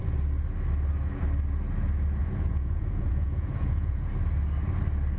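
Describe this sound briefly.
Twin Cummins QSC 600-horsepower marine diesel engines driving Hamilton jet pumps, running steadily at low speed with an even low throb.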